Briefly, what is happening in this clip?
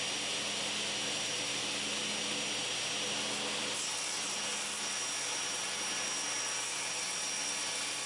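Table saw with an 80-tooth Freud Diablo non-ferrous carbide blade cutting through a thick block of 6061 aluminum at a slow feed.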